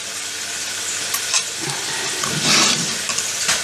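A few small clicks and a short scrape of a screwdriver blade prying a Rover 14CUX ECU's chip out of its socket, over a steady hiss.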